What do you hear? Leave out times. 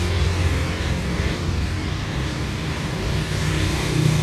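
Road traffic: motor vehicles and motorcycles running and passing, over a steady low engine hum.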